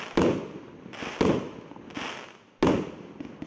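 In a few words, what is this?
fireworks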